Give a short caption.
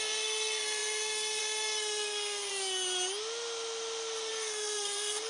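Dremel rotary tool with an abrasive cut-off wheel running at a steady high whine while cutting through a metal outer throttle cable.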